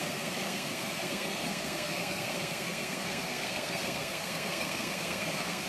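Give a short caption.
River water rushing over a shallow rapid: a steady, unbroken wash of noise.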